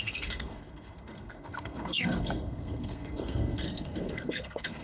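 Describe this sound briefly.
Budgerigars chirping in short, high notes while pecking at chopped greens in a clay bowl, with scattered small clicks.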